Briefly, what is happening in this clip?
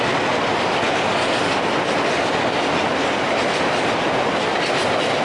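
A long rake of freight tank wagons rolling across a steel-girder rail bridge close overhead: a steady rumble with repeated wheel clicks over the rail joints.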